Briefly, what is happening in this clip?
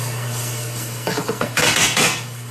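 Metal tongs knocking and scraping against a nonstick frying pan.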